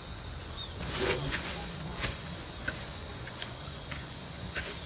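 Insects droning in one steady high-pitched note. Scattered light snaps and rustles come from people moving in dense brush, the most noticeable about a second in.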